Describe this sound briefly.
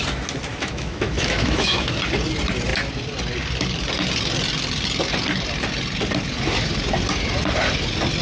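A large knife scraping scales off a fish and cutting it on a wooden chopping block, a run of rapid scrapes and short knocks, over a steady low rumble.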